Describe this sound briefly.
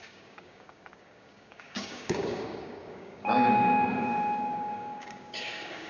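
A recurve bow shot.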